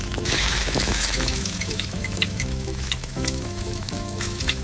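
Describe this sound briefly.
Curry sizzling in a miniature clay pot while a tiny spoon stirs it, clicking and scraping against the pot.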